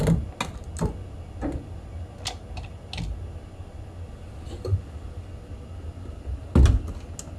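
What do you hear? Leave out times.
Scattered small clicks, taps and knocks of household items and a long cleaning-tool handle being moved about inside a storage cabinet.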